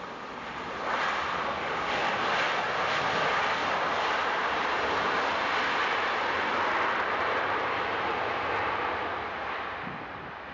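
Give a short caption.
Boeing 777-200ER's Rolls-Royce Trent 892 engines in reverse thrust on the landing rollout.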